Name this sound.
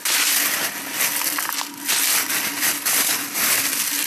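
rustling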